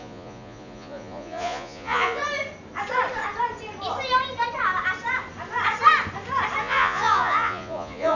蕃薯村, Shueilin Township - firecrackers
Kids playing firecrackers, Traditional New Year, Zoom H6 M/S
Shuilin Township, 雲151鄉道, 31 January 2014